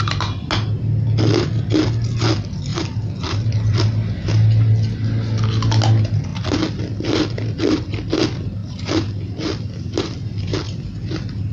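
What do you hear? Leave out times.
Frozen, snowball-like ice chunks being bitten and chewed close to the microphone.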